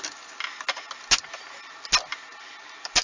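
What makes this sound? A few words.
handling clatter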